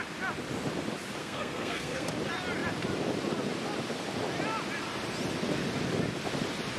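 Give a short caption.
Wind buffeting the microphone in a steady rumble, with short, scattered distant shouts from the pitch.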